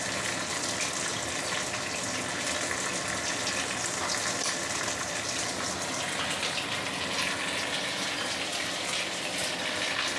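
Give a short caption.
A turmeric-coated black pomfret shallow-frying in hot oil in a wok at medium-high heat, a steady sizzle with a couple of sharp ticks.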